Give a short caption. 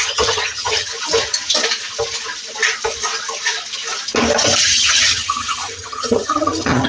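Dishes being washed in a stainless-steel kitchen sink: many clinks and knocks of dishes and utensils, with the tap running in short spells of splashing water.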